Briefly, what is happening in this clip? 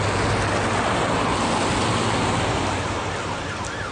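A car drives past.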